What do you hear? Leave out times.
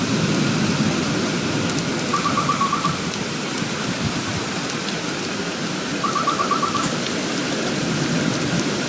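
Heavy wind-driven rain pouring down: a steady hiss of rain on the street, cars and trees.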